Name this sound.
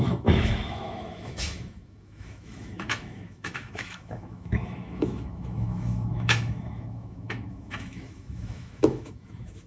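pastel on paper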